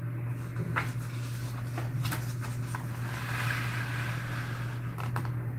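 A paper page of a picture book being handled and turned: rustling and crinkling paper with a few light taps, over a steady low hum.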